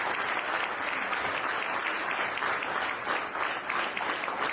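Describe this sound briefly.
Audience applauding.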